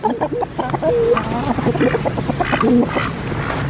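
A flock of hens clucking, many short overlapping calls as they peck at scattered feed.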